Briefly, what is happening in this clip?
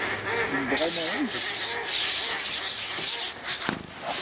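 Bursts of rubbing, scraping noise that start and stop several times, with birds calling repeatedly underneath.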